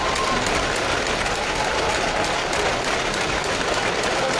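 Spectators in an arena clapping and calling out: a steady crowd din with many sharp, irregular claps and a few brief shouts.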